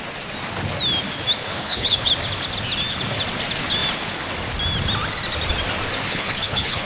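Marsh birds calling over a faint outdoor background, starting about half a second in: many quick high chirps and short whistled notes, overlapping.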